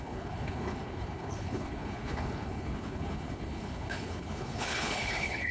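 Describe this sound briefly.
A train of Network Rail yellow coaches with a Class 73 locomotive passing through a station, wheels rumbling and squealing on the rails.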